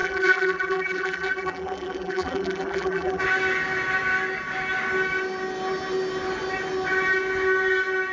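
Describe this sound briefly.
Spindles of an eight-head, four-axis CNC router whining steadily as they carve wooden legs turning on rotary axes.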